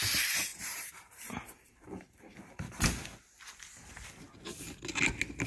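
Compressed air hissing briefly as an air hose's quick coupler is pushed onto a pneumatic finger sander. A single sharp click follows about three seconds in, and a few small knocks come near the end.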